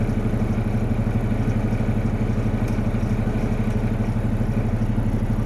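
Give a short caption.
Dump truck's diesel engine idling steadily, heard from inside the cab.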